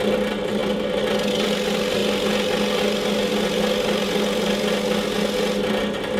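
Benchtop drill press motor running steadily, a constant hum with no change in pitch.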